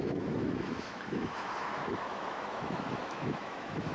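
Wind buffeting the microphone as a steady low rumble, strongest in the first second, with soft footsteps on asphalt about every 0.7 s.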